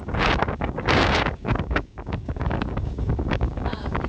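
Wind buffeting an outdoor microphone: a loud, gusty rumble that surges and eases several times.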